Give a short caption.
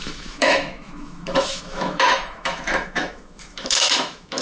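Hand tools clicking and clinking on metal as the bolts of a Zündapp moped's bottom bracket and brake pedal are tightened. The sharp clicks come irregularly, in short clusters with brief pauses.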